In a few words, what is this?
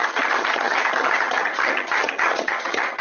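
applause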